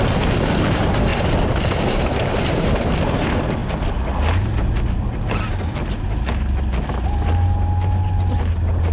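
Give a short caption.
Snowplow pickup truck running steadily with heavy wind noise, a dense rushing rumble with many small clicks.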